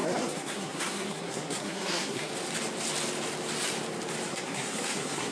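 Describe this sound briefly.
Plastic and paper packing wrap crinkling and rustling as a small item is unwrapped by hand.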